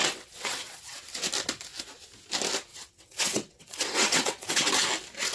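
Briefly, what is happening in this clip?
White foam packing blocks being pulled and worked off the wheels of a motorized golf push-cart unit: irregular rustling, crinkling and scraping of foam and plastic.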